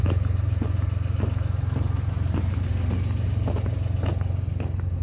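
A vehicle engine idling steadily, as a constant low hum, with scattered light clicks and footsteps on pavement.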